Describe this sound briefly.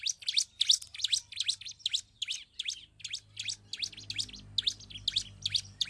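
Bar-winged prinia (ciblek) singing continuously.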